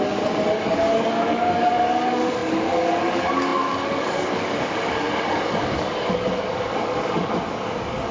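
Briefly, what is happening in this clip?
Two Hankyu 8000-series electric trains. One rolls in and brakes, its traction-motor whine falling in pitch as it slows.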